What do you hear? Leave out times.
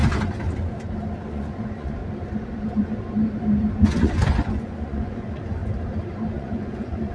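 Inside the cabin of a moving double-decker coach: a steady low engine and road drone. A few brief rushes of noise rise over it along the way.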